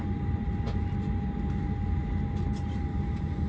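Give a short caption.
Cabin noise of a Boeing 737-800 taxiing after landing: its CFM56 engines at idle give a steady low rumble, with a thin steady whine running over it.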